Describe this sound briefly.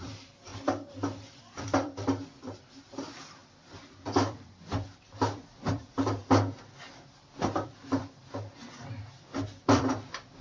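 A silk saree soaked in white petrol (MTO) being kneaded and squeezed by hand in a steel tray.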